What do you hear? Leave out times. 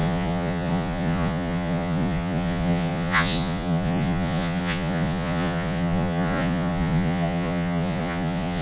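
Steady high-pitched chorus of insects, a constant buzz that does not vary, with a few faint clicks here and there.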